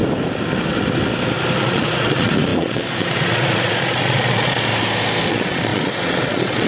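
Mack concrete mixer truck's diesel engine running at low speed as the truck drives slowly past, a steady engine drone that grows louder about halfway through.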